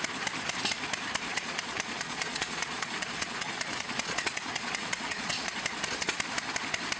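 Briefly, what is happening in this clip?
John Deere hit-and-miss engine running, a quick even beat of sharp firing and valve knocks.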